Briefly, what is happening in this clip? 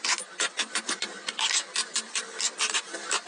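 Cosmetic tubes and pens clicking and clacking as they are set one after another into a clear plastic organizer bin.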